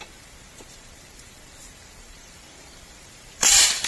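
A single shot from a Hatsan Vectis .22 (5.5 mm) PCP air rifle: one sharp report about three and a half seconds in, with a brief tail, after a few seconds of faint background.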